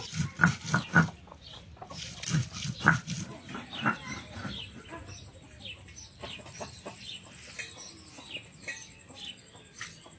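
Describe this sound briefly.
Repeated knocks and scrapes of a stone roller crushing green herbs on a flat grinding stone, with hens clucking in the background.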